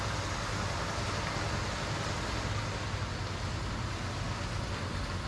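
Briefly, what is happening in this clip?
Western Star 4900SF heavy-haul tractor with an empty multi-axle lowboy trailer pulling away.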